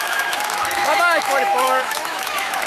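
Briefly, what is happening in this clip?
Basketball being bounced and sneakers squeaking on a hardwood gym court, under crowd voices.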